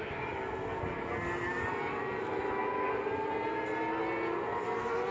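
Superbike engines running on the race circuit: a steady drone of several engines at once, their pitch gliding slowly upward toward the end.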